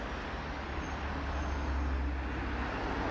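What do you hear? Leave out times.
An emergency siren finishes a rising wail.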